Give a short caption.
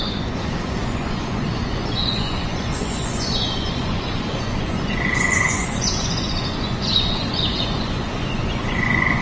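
Frogs calling.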